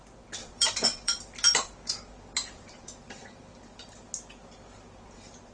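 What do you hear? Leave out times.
Chopsticks clinking against a frying pan and bowls while food is picked up.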